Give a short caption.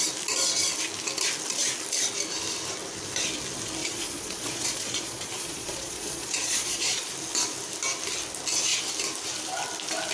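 Potato cubes and lentils frying in oil in a metal kadai, sizzling steadily, while a metal spatula stirs and scrapes them against the pan in repeated bursts.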